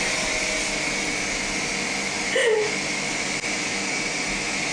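A steady whirring noise of a motor running, with a short voice-like sound about two and a half seconds in.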